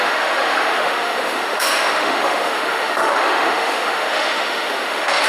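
Three sharp metallic clinks a second or two apart, the first and last the loudest, typical of climbing carabiners knocking, over the steady background noise of a large indoor climbing hall.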